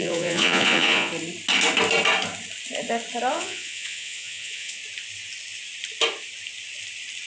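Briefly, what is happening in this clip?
Chopped onion, garlic, ginger, chilli and capsicum sizzling in oil in a kadhai, with a spatula repeatedly scraping and knocking against the pan as they are stir-fried for a gravy base.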